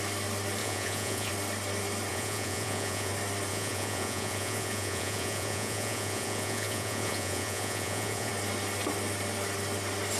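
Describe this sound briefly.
Shimpo RK10 electric potter's wheel running steadily with a hum while wet hands smooth the spinning stoneware bowl.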